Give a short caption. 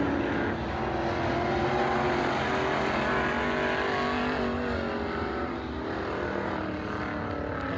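Dirt-track Midwest Modified race cars running laps with their V8 engines, the sound swelling and easing as cars come past.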